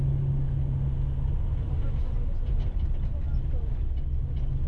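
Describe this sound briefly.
A coach's engine and road noise heard from inside the passenger cabin while driving.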